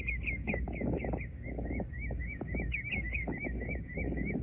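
A small bird chirping over and over in quick short notes, about four or five a second, with a run of slightly different rising-and-falling notes about halfway through. Soft, irregular knocks and crackles sound underneath.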